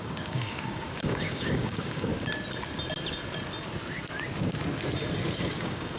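Wood fire crackling with sharp, scattered pops under whole fish grilling on a stick rack. Faint short chirps sound above it.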